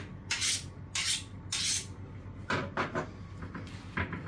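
Chef's knife stroked along a honing steel: four scraping strokes about two a second. Then, near the middle, a clatter and a few light knocks as the steel is put down on the wooden cutting board.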